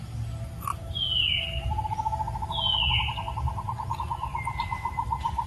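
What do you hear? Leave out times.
A bird calling.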